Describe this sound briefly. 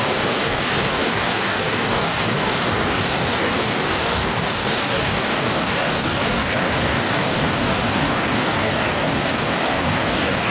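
Tall waterfall on the Pigeon River, Minnesota's highest, plunging into a misty pool: a loud, steady rush and roar of falling water.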